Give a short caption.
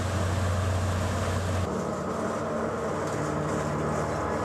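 Passenger ferry's engines droning steadily, heard on board, with wind and rushing water over a strong low hum.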